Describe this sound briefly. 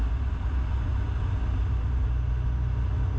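A vehicle driving.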